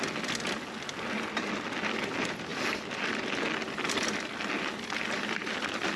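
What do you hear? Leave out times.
Mountain bike ridden along dry dirt singletrack: knobbly tyres rolling over the dirt in a steady crackling rush, with frequent sharp clicks and rattles from the bike over the rough ground.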